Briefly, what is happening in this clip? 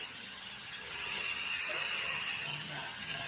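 Electric angle grinder working steel: a loud, high-pitched whine over a grinding hiss.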